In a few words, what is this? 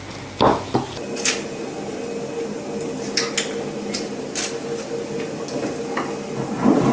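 kitchen utensils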